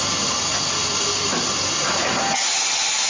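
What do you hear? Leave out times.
Kitamura HX 400iF horizontal machining center running with a loud, steady hiss.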